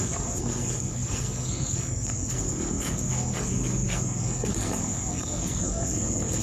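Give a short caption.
Crickets chirping steadily at night, with a few sharp taps.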